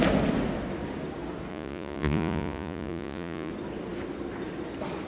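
Two sharp slaps of a thrown aikido partner's breakfall on the tatami mat, about two seconds apart, the first louder and ringing on briefly in the large hall.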